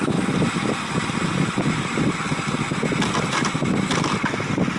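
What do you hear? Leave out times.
Wind buffeting the microphone of a camera carried on a moving bicycle, an uneven low rumble that gusts up and down.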